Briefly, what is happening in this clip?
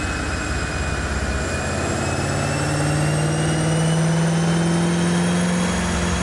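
LS V8 engine of a swapped 350Z running in gear on a chassis dyno, with a high whine that rises and falls with wheel speed.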